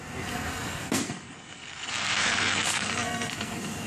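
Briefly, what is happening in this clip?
Aerial fireworks bursting.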